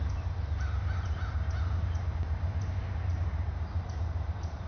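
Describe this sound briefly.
Low, steady rumble of an approaching diesel freight train's locomotives, still some way off. Birds call over it: quick high chirps in runs, and a short call repeated several times.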